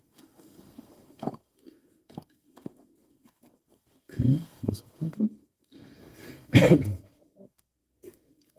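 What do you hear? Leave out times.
A man's low muttering and effortful grunts, in several short bursts, while hands and tools work on the engine's timing belt area. Small clicks and rustles of the belt and metal parts being handled sound between them.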